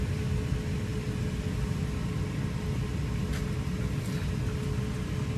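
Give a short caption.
Steady low rumble of an Airbus A350 cabin's air conditioning while the airliner is parked at the gate, with a constant hum over it and a few faint clicks.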